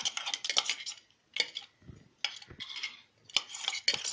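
Ground green chilli and garlic paste being emptied from a stainless-steel jar into a steel plate: a run of short metal-on-metal scrapes and clinks.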